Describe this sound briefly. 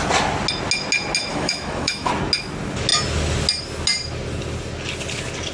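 Stick (arc) welding a steel bushing onto a steel tube.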